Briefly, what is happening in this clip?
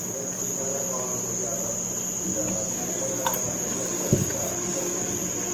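A cricket trilling steadily at a high pitch over the faint sounds of someone eating by hand.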